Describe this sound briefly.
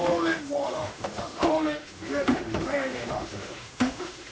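Tap water running into a kitchen sink over a metal colander as marinated chitterlings are rinsed and worked by hand, with occasional clicks of handling. A voice is heard over the water.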